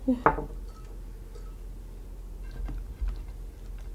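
A few faint clinks and taps of a metal spoon and a small ceramic bowl being handled and set down on a table, after a brief spoken word at the start.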